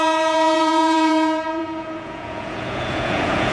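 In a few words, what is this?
locomotive horn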